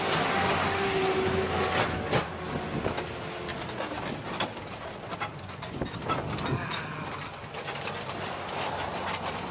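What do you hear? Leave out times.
Horse-drawn carriage rolling along a paved street: the horse's hooves clopping and the carriage rattling in a run of sharp clicks.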